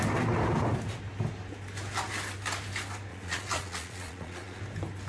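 Plastic cling film being pulled from its roll and stretched over a metal bundt pan, a crinkly rustle loudest in the first second, then light scattered crackles as the film is pressed around the rim.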